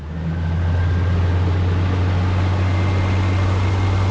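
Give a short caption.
Yamaha 70 hp outboard motor on a flats skiff.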